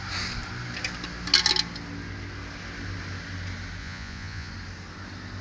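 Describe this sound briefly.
Metallic clinking and rattling from a chained water buffalo calf at its steel feed bowl.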